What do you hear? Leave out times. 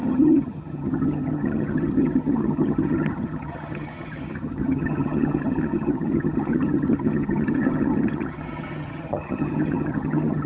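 Scuba diver breathing through a regulator underwater. Each breath is a short hiss as the air is drawn in.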